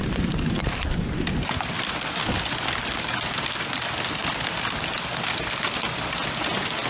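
Small hailstones falling and pattering on hard surfaces, a dense, steady stream of sharp little ticks over a hiss. The ticking gets crisper and thicker about one and a half seconds in.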